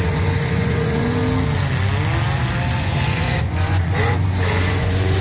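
Several compact demolition derby cars' engines running and revving together, loud and continuous, their pitch rising and falling.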